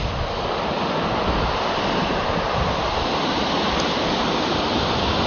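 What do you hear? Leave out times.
Steady rush of water pouring over a concrete dam spillway, an even roar that does not change.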